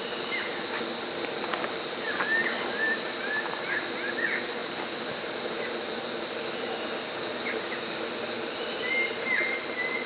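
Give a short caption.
Amazon rainforest ambience.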